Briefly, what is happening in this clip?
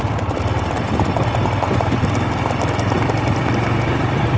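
Royal Enfield motorcycle engine running steadily under way, a low even thumping, with the clip-clop of horses' hooves on the road alongside.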